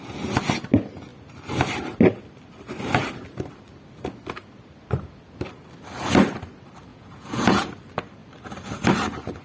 Sound effects > Objects / House appliances
Chopping an apple into wedges on a chopping board